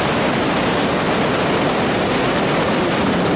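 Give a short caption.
Waterfall cascades of the Krka River rushing, a loud, even water noise.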